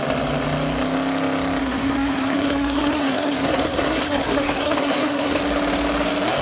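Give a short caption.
Twin-turbocharged Ford Lightning drag truck's engine at the starting line: a choppy, uneven idle.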